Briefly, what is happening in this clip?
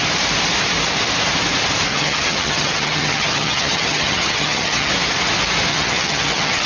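Heavy rain falling steadily: an even, unbroken hiss with a few sharper drop ticks here and there.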